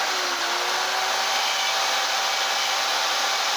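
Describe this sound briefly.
Small carving chainsaw running steadily at high speed, cutting feather detail into a wooden owl carving.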